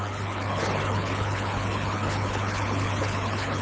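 Steady low hum under an even hiss of background noise, unchanging throughout.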